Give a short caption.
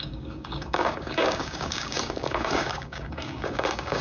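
A person eating chicken wings and fries close to the microphone: quiet chewing and mouth clicks.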